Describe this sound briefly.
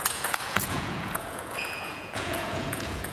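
Table tennis rally.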